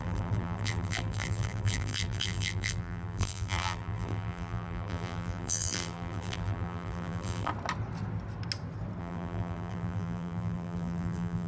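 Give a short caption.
Hand-tool clicks and metal clinks as the bolts of a Yamaha Mio scooter's final-drive gear case cover are worked loose with a ratcheting screwdriver.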